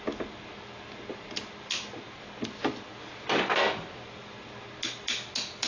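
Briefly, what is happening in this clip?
Metal clicks as the brake pads and retaining pin are handled in a motorcycle front brake caliper.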